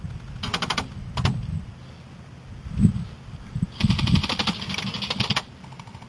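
Airsoft guns firing on full auto as rapid, evenly spaced clicking bursts: a short burst about a second in, a brief one just after, and a longer burst of about a second and a half near the middle.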